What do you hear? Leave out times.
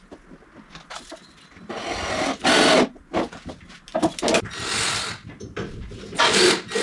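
Handwork sounds.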